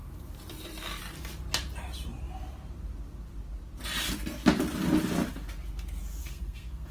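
A laser printer fuser unit being handled while it is taken apart with pliers: light clicks and rubbing of its plastic and metal parts, with a sharp click about two seconds in. About four seconds in comes a louder scrape and knock, strongest just before the five-second mark, as the assembly is moved on the stone countertop.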